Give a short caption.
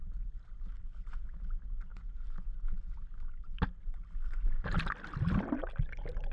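Choppy sea water slapping and sloshing against a camera at the waterline beside a kayak, over a steady low rumble of wind buffeting the microphone.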